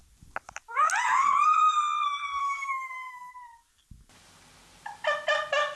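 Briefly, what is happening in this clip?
A few faint knocks as a girl climbs over a window ledge.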